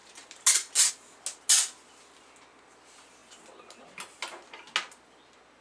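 Packages being wrapped by hand: a handful of short, sharp rustles and crinkles of paper, loudest in a cluster about a half to one and a half seconds in, with a few fainter ones near the end.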